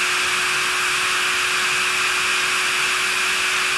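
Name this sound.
rotary tool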